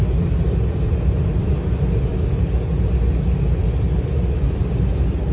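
Carwash tunnel dryer blowers running, heard from inside the car: a steady, even rush of air, heaviest in the low range.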